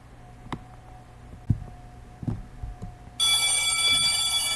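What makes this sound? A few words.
bell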